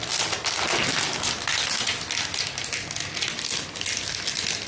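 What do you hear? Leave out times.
Thin plastic crinkling and crackling as a party tablecloth made of very thin plastic is unwrapped from its clear plastic bag and unfolded by hand.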